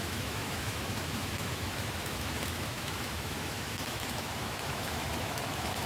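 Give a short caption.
Steady rain falling on woodland leaves, with scattered sharp taps of water dripping off the foliage.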